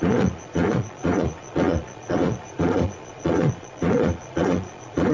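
The CNC-converted mini mill's axis drive motor moving the table in a run of short jogs, about two a second. Each jog is a brief whine.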